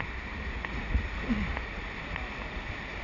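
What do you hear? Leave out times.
Whitewater rapids rushing steadily around a raft, with scattered sharp knocks and short gurgling splashes against the boat.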